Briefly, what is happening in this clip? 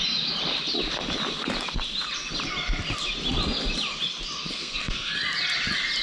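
Dawn chorus in rainforest: many birds calling together in quick overlapping chirps and whistles, with scattered sharp clicks and knocks close by.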